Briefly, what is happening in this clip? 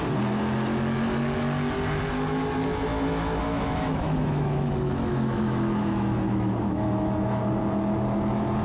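SK Modified race car's engine heard from inside the cockpit, its pitch rising and falling in long swells several times as the driver gets on and off the throttle around the track, over steady road and wind noise.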